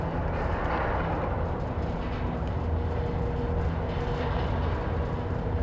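Disney Skyliner gondola lift running: a steady mechanical rumble and hum from the haul cable and the gondolas passing the tower, swelling briefly about a second in.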